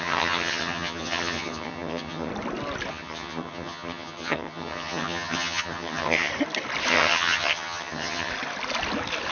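River water rushing and splashing around an inflatable raft as it is paddled, with paddle strokes dipping into the water.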